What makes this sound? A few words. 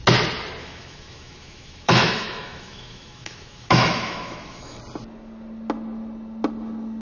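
axe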